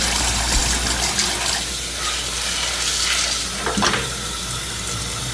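Tap water running from a kitchen faucet into a stainless steel pot of dry pinto beans, filling the pot for pressure cooking.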